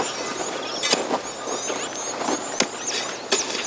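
A hand hoe's blade chopping into the soil of a planting row to dig a hole, with two sharp strikes in the second half and fainter ones about a second in.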